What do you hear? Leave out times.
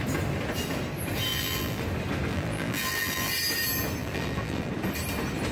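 Freight train cars rolling past with a steady rumble and wheel clatter.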